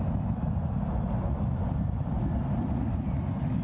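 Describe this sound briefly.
SpaceX Super Heavy booster's 33 Raptor engines igniting for liftoff.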